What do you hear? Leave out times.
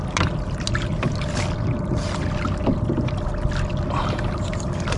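Sea water lapping and sloshing against a small outrigger boat's hull, with a faint steady hum underneath and a few light clicks and knocks as a fishing net is handled in the boat.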